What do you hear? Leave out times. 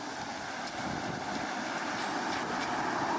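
Road traffic: cars and a small flatbed truck approaching along the road, their tyre and engine noise growing steadily louder as they near.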